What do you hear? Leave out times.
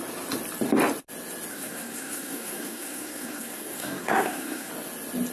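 A spoon stirring thick, wet yeast dough in a plastic bowl: irregular squelching knocks.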